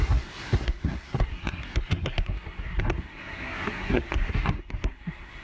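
Hurricane wind buffeting the microphone in hard, uneven gusts, with wind-driven rain and a run of sharp crackles through the middle.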